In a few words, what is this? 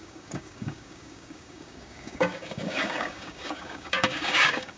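ladle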